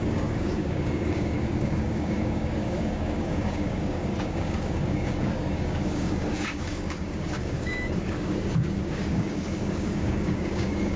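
Steady low rumble and rattling of a moving road or rail vehicle heard from inside the cabin, with a short high beep about seven and a half seconds in.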